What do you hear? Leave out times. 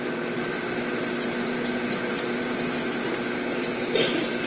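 Steady drone of a vehicle's engine and air conditioning, heard from inside the cabin.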